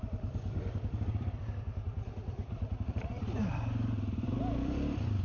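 Dirt bike engine running at low revs with a steady chugging beat as it rolls down a steep trail, then the revs pick up and rise briefly about four seconds in.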